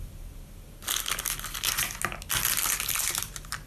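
Thin clear plastic packet crinkling as it is handled and set down on a table, in two stretches of about a second each.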